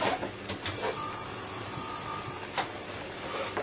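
A mercury vapour lamp and its power supply switched on: a click about a second in, then a steady high-pitched electrical whine of several tones as the lamp's arc strikes and it starts to run, fading out near the end, with a few faint clicks.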